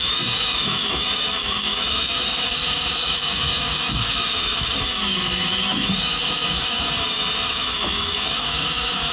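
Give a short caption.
Electric fishing reel's motor whining steadily as it winds in line against a hooked fish on a hard-bent rod. The whine's pitch dips and recovers again and again as the fish pulls against it.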